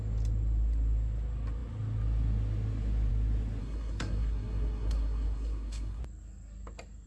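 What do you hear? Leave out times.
Screwdriver work on the sheet-metal base plate of a TV stand.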